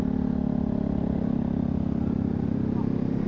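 Honda CBR250RR's parallel-twin engine running at low revs as the bike rides off. The pitch rises slightly in the second half.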